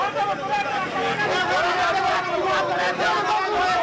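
Several people talking loudly over one another, with crowd hubbub behind.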